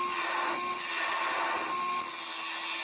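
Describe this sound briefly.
Wood lathe running while a carbide-tipped scraper hollows the face of an oak platter: a steady motor hum under the continuous hiss of the cutting.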